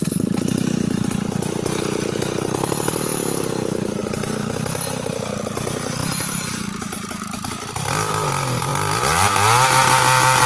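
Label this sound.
chainsaw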